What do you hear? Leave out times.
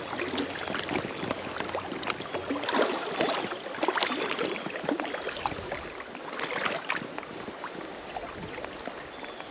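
Shallow creek water running.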